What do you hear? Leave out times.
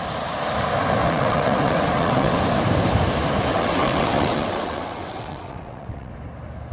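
Small waves breaking and washing up a pebble beach in two surges.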